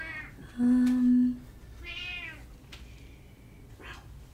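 A pet cat meowing: one call right at the start and another high, arching meow a little over two seconds in. About a second in there is a short, steady low hum, the loudest sound here.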